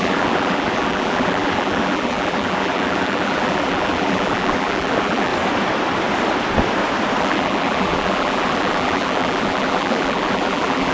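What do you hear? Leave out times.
Mountain creek water rushing steadily.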